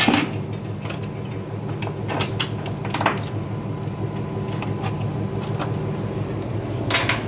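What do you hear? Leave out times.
Metal tools clicking and knocking against the bolts of a steel tank manhole cover as it is bolted shut, in sharp scattered strikes, over a steady machinery hum.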